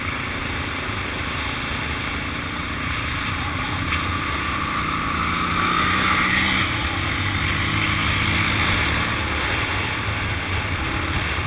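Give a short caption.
Dirt bike engine running while riding a rough dirt trail, its pitch rising and falling with the throttle, with wind noise on the microphone.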